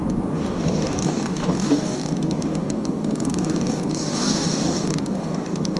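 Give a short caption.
Spinning reel working while a mackerel is fought on the line.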